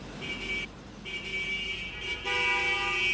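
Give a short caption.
A vehicle horn sounding in held tones over a low background rumble.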